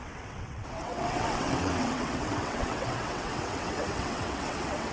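Small sea waves breaking and washing up onto a sandy shore, a steady rush of surf that grows louder about a second in.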